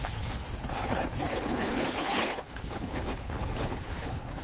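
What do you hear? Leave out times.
Wind buffeting the microphone of a mouth-mounted action camera during a snowboard descent, a constant low rumble. Over it.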